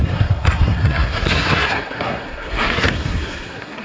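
Skis turning through soft, chopped snow, the hiss of the skis and spray swelling twice with the turns, over a steady rumble of wind on the action camera's microphone.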